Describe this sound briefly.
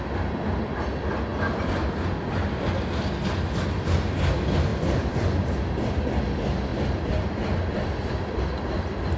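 A train rolling past close by, running steadily with rapid clicking from the wheels.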